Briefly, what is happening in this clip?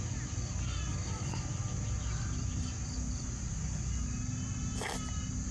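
Steady high-pitched drone of insects chirring outdoors.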